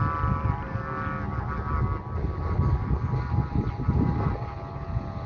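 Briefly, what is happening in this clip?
Flute kite's bamboo flutes (sáo diều) humming several steady tones together in a strong wind, over wind buffeting the microphone in gusts.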